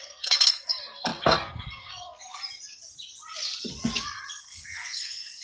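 A pipe wrench gripping and slipping on a plastic pipe fitting at a water tank: a few sharp clicks, then a heavy knock about a second in, followed by dull thumps. Birds chirp throughout.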